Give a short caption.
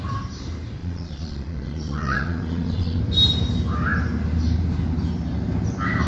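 Birds calling: rapid high chirps all through.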